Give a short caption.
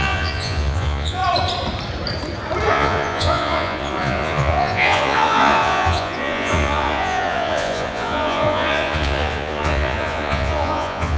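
Basketball game in a gymnasium: a ball bouncing on the hardwood court several times, amid indistinct shouts and chatter from players and spectators.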